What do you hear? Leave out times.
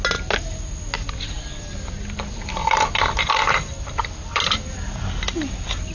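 Miniature toy kitchen pots and utensils clinking and clattering as they are handled, in scattered bursts.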